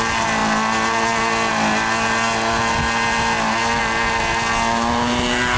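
Control-line stunt model airplane's engine running flat out with a steady high buzz while held for launch, then released; near the end it starts to fade as the model rolls away for takeoff.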